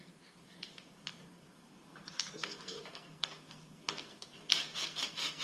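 Hand tools working at the top of an RB20DET engine on a stand: scattered clicks and scraping of metal, then a quick run of sharp clicks about five a second and a short, loud burst of noise near the end.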